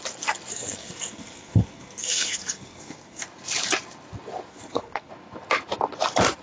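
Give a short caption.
A sealed trading card box being opened and handled: irregular bursts of tearing, rustling and scraping from the wrapping and cardboard.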